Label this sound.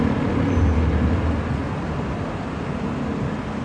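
train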